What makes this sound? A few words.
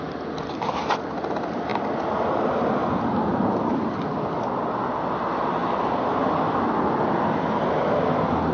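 traffic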